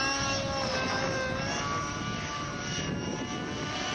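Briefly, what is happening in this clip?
Align T-Rex 600N nitro RC helicopter flying aerobatics: its glow engine and spinning rotors give a continuous high whine whose pitch dips and recovers several times as it manoeuvres.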